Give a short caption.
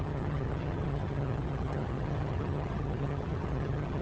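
Steady low drone of a harbour tug's diesel engine working under load while it tows a container ship off the berth, with a faint steady hum over it.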